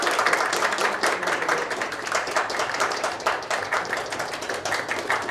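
Audience applauding: many hands clapping in a dense, steady run.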